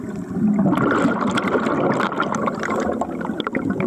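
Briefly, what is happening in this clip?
Scuba diver's exhaled air bubbles rushing and gurgling underwater.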